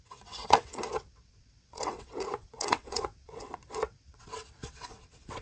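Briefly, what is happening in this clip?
3D-printed plastic crate panels handled and snapped together: plastic scraping and rubbing on plastic, with sharp clicks as the joints snap into place.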